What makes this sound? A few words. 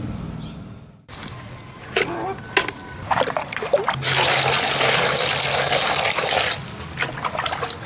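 pouring water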